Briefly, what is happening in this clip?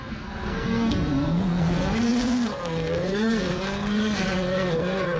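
Rally cars' turbocharged four-cylinder engines at full throttle on a gravel stage, the engine note climbing and dropping again and again through gear changes as the cars pass.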